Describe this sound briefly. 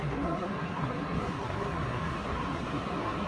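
Taiwan Railway electric multiple unit commuter train pulling out of the station. Its traction motors whine up in pitch as it gathers speed over the steady rumble of the wheels.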